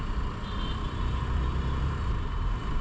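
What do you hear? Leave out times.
Steady running noise of a vehicle in motion.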